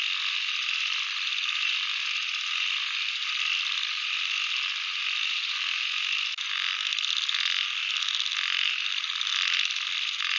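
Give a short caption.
A dense chorus of small calling animals, a continuous high, rattling drone.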